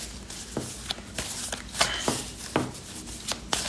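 Deck of MAC picture cards being handled and shuffled by hand: a string of faint, irregular card clicks and rustles.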